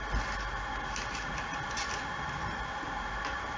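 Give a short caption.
Scattered light clicks and taps as the plastic quadcopter frame and its motor wires are handled and pushed into place, over a steady background hum and hiss.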